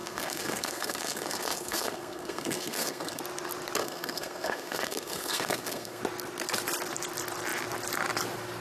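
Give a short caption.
Taped cardboard shipping box being opened by hand: packing tape peeling and cardboard flaps tearing and crinkling in irregular crackles and rustles.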